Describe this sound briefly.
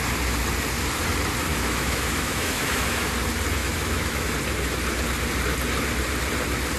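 Steady rain falling outdoors.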